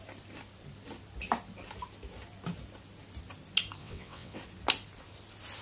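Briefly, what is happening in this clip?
A person faintly chewing a mouthful of spicy pork, with scattered, irregular wet mouth clicks and smacks.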